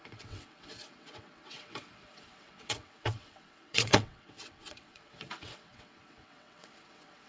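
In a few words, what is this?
handling noise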